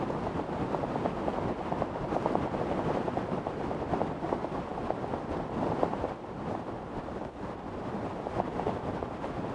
Vebron, France - Gargo mount
Climbing the Gargo mount. This is the most powerful wind I ever knew, with 130 km/h wind and 180 km/h bursts. Here is the summit. The wind is so powerful that my jacket is riven !